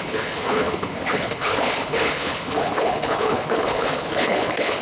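Action-figure packaging being handled and torn open by hand: irregular plastic crinkling and rustling with a few sharper crackles.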